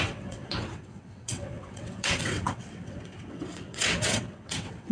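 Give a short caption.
Cauliflower being broken into florets by hand: crisp snapping and crunching in irregular bursts, with short pauses between.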